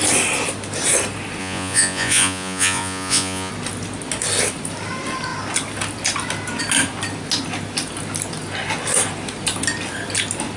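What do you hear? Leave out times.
Metal spoon clinking and scraping against a stainless-steel bowl and plate while eating, in irregular sharp clicks with a few louder clinks.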